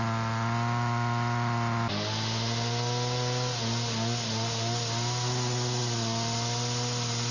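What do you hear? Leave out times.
Ryobi 25cc two-stroke string trimmer pull-started with a few pulls, catching and idling with a wavering pitch.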